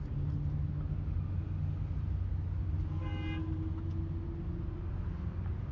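Steady low rumble of vehicles in a parking lot, with a brief car horn toot about three seconds in.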